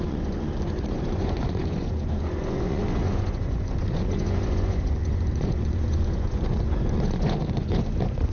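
Single-cylinder motorcycle engine running steadily under way on a rough dirt trail, with a few sharp knocks and rattles from bumps near the end.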